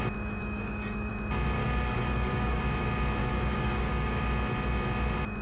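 Simulated CNC milling machine sound from a CNC simulator: a steady spindle hum, with a hiss of cutting noise that switches on while the end mill feeds around the pocket on a circular-interpolation block and drops out between single-block moves. The cutting noise is on briefly at the start, off for about a second, back about one and a half seconds in, and stops near the end.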